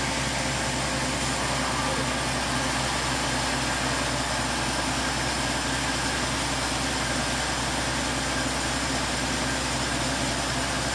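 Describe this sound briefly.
Log band sawmill running steadily: the drive and blade hum at an even level, with no cut into the wood under way.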